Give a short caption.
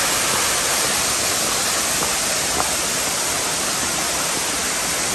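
Steady rushing of a forest stream running over rocks beside the trail.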